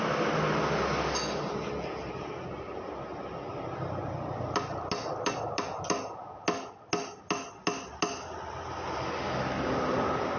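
A hammer striking metal in a run of about ten sharp blows, roughly three a second, midway through, with a single blow before and after. This is work on a motorcycle's steering head bearings. A steady background noise runs underneath.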